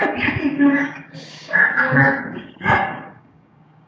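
A man laughing in several bursts that die away about three and a half seconds in.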